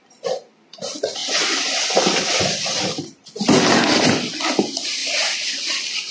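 Plastic wrapping and cardboard rustling and crinkling as a box is unpacked by hand, in two long stretches with a brief pause about halfway through.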